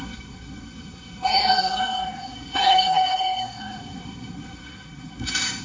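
Elevator hall lantern chime ringing two same-pitched dings about a second and a quarter apart, each fading away: the two-stroke chime of a car arriving to travel down. A short rushing noise follows near the end.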